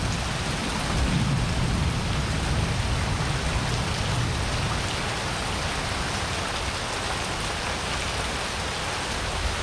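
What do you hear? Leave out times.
Steady rain pouring down in a thunderstorm.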